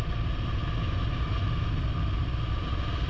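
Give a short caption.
Motorcycle riding at a steady pace, heard from on board: a heavy, even low rumble with a steady engine note and no change in speed.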